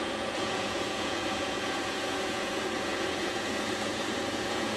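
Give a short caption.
Boeing 777-300ER's GE90 jet engines running with a steady whine and hum, several steady tones riding on the noise.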